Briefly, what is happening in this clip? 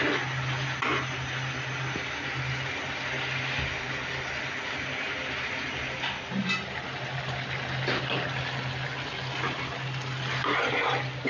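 A metal spatula scrapes and knocks against a wok while a prawn and taro-stolon curry is stirred, over a steady sizzle of the curry frying in its spices, the sauté (kosha) stage before water is added.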